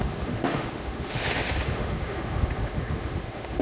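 Fireworks going off: two sharp bangs, one under a second in and one near the end, over a low steady background rush.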